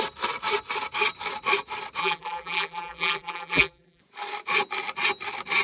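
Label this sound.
hand saw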